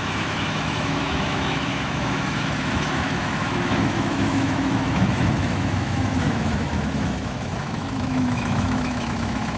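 Diesel engine of a Belarus MTZ tractor running steadily as it drives past towing a tipping trailer.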